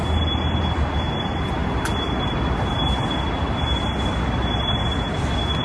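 Steady low rumble of city traffic with an even background hiss and no distinct events.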